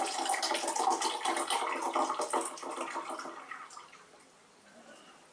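Pink lemonade poured from a 23 fl oz can into a clear skull-shaped mug: a steady splashing, glugging stream that tapers off and stops about three and a half seconds in as the can empties.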